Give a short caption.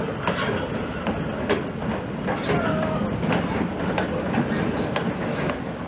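Narrow-gauge steam train passing over a level crossing.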